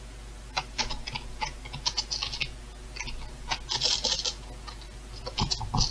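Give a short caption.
Typing on a computer keyboard: irregular keystrokes, some in quick runs, others spaced out with short pauses.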